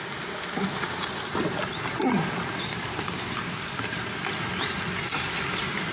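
A near-quiet background broken by one short macaque call, falling in pitch, about two seconds in. A few soft sharp clicks follow a couple of seconds later.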